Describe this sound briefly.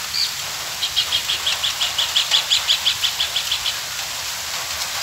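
Songbird singing: one high note.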